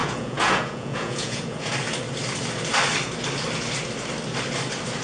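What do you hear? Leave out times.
Electric food steamer's bowls and lid knocking as they are stacked and set in place: three short knocks.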